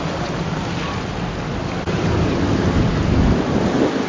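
Steady wind noise on the microphone with surf. About two seconds in there is an abrupt cut, and after it the rumble is louder and deeper.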